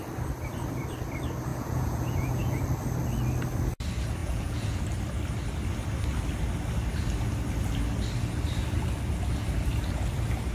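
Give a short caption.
Steady outdoor background noise, strongest in the low end.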